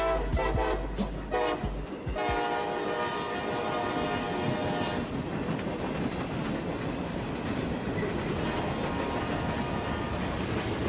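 Freight locomotive air horn sounding at a grade crossing: a blast that ends under half a second in, a few short broken toots, then one long blast of about three seconds. After that comes the steady rolling noise of the freight cars passing over the crossing.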